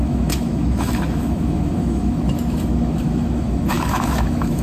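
Lettuce leaves being torn and snapped apart by hand: a few short, crisp crackles, the loudest cluster about four seconds in, over a steady low background hum.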